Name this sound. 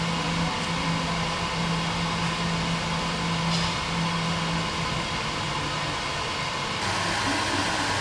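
laser machine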